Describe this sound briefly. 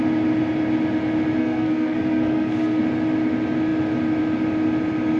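John Deere track tractor's engine running steadily under load as it pulls a planter, heard from inside the cab as an even, humming drone.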